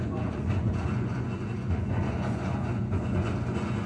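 Whirlpool front-load washing machine running mid-cycle, a steady low hum.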